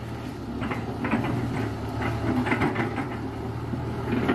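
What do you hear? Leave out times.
Kato tracked excavator's diesel engine running under working load, its pitch rising and falling as the hydraulics work, with frequent clanks and knocks from the bucket and boom.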